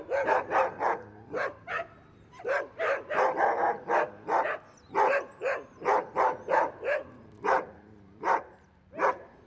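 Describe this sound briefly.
Small dog barking over and over in quick runs of short, sharp barks, with a couple of brief pauses.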